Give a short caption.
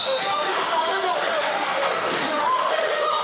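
Live basketball game sound in a gym: a basketball bouncing on the hardwood court, with short impacts scattered throughout, under many overlapping voices of players and spectators.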